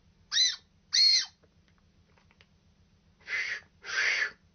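Two short, shrill whistle notes blown through a Coris Fue Ramune whistle candy held between the lips, each note arching slightly up and down in pitch. Near the end come two breathy puffs of air with no clear note.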